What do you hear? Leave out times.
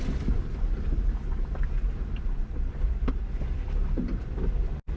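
Jeep engine idling steadily.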